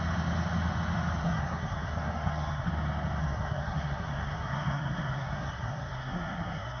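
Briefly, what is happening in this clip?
John Deere S790 combine harvester running steadily while harvesting wheat, its diesel engine and threshing machinery making a deep, even drone.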